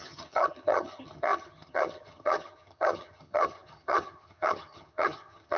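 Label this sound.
dog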